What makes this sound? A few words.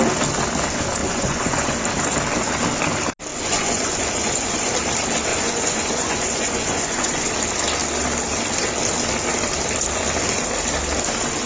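simmering curry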